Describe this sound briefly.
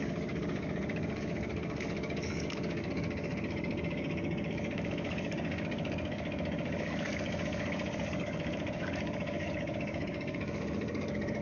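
An engine running steadily at one even pitch, with a few faint clicks over it.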